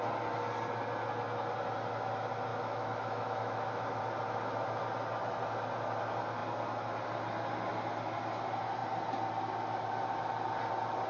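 HO scale model diesel locomotives' onboard sound running a steady diesel engine hum as they move down the yard track.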